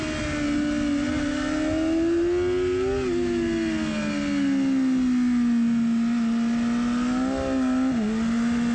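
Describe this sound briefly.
2019 BMW S 1000 RR's inline-four engine at racing speed.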